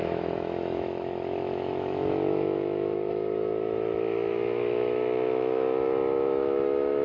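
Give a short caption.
Suzuki Raider 150's single-cylinder four-stroke engine, heard from the rider's seat, accelerating under throttle.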